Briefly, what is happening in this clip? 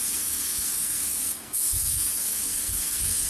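Gravity-feed airbrush spraying red paint onto a small fishing lure: a steady high hiss of air that breaks off briefly several times as the trigger is let go, with soft low knocks now and then.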